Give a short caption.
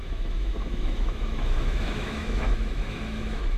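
A Jeep crawling slowly over a rough, rutted trail: a steady low engine and drivetrain rumble heard from inside the cab.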